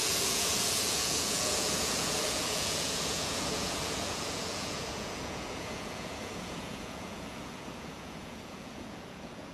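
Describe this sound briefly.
E4-series double-deck Shinkansen pulling out of a station and accelerating past.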